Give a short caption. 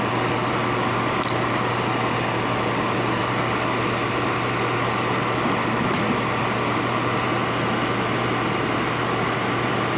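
Steady whirring of an electric bench fan with a low hum, broken now and then by a few faint clicks of metal tools being handled.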